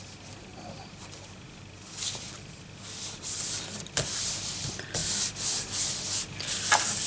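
Hands rubbing and smoothing patterned paper flat onto a cardstock card base: paper sliding and rustling in repeated bursts that start about two seconds in, with a couple of sharp taps.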